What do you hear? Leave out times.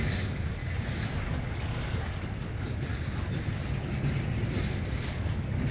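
Freight train of intermodal well cars loaded with double-stacked containers rolling past at a steady speed: a continuous low rumble with the clickety-clack of wheels over the rails.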